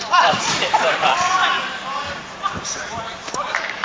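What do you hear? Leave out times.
Five-a-side football in play: players shouting and calling to each other, with sharp thuds of the ball being kicked.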